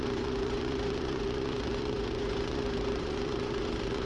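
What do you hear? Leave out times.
Two-stage gas snowblower: scattered knocks and rustles of handling.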